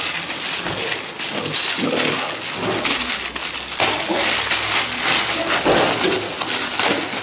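Plastic bubble wrap crinkling and rustling as hands work it open, with one sharp click about three and a half seconds in.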